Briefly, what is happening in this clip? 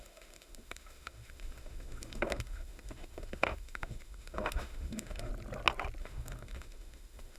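Muffled underwater sound picked up by a submerged camera: a steady low rumble of moving water, with scattered sharp clicks and knocks.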